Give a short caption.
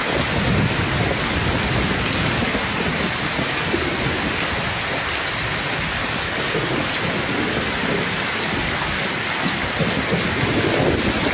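Heavy rain pouring steadily on a metal roof, with low rolls of thunder.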